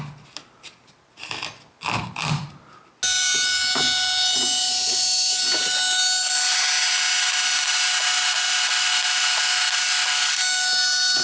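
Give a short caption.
Fretsaw cutting through a cork disc in a string of separate rasping strokes, with short pauses between them.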